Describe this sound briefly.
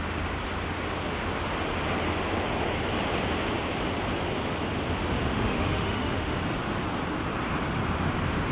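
Ocean surf breaking on the beach.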